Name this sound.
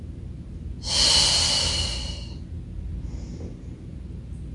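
breathing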